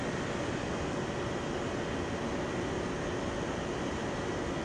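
Steady rushing of water pouring through a dam spillway: an even, unbroken noise, with a faint high steady tone running underneath.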